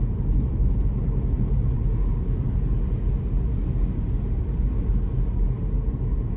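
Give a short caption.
Steady low rumble of a car driving along at road speed, heard from inside the cabin.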